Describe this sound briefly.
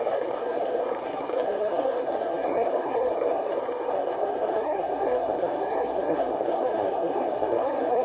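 Remote-control dump trucks running, giving a steady engine-like drone.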